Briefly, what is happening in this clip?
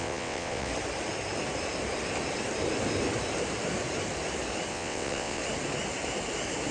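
River water rushing steadily.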